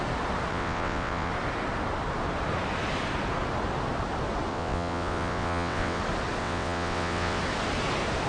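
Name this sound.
wind and sea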